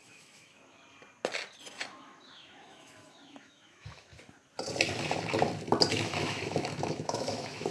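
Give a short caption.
Metal spoon stirring and tossing jujubes with coarse salt in a stainless steel bowl: a dense clatter of fruit and spoon against the steel.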